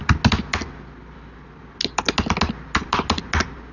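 Computer keyboard typing in two quick runs of keystrokes, the first in the opening second and the second starting about two seconds in, with a short pause between.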